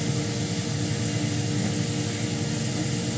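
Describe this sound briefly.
Metal ladle stirring and scraping in a large steel pan of food cooking on the stove.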